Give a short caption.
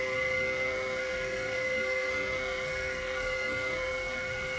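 Harig EZ Surf II CNC surface grinder running under power: a steady, unchanging whine made of several high and mid tones over a hiss.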